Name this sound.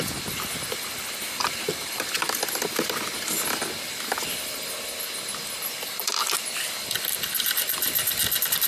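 ratchet wrench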